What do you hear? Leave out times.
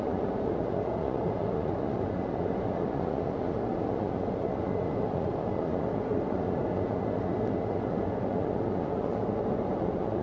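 Combine harvester running steadily while cutting wheat: a constant engine and machinery drone with a faint high whine over it.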